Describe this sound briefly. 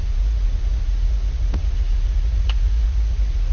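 A car engine idles as a steady low rumble heard inside the cabin.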